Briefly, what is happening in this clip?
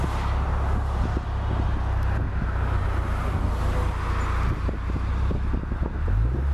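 A car engine and rushing wind heard from inside an open-top car while driving.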